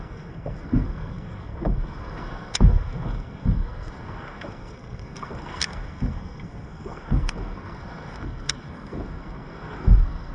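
Steady wind and water noise on a bass boat on choppy water, broken by irregular low thumps and a few sharp clicks.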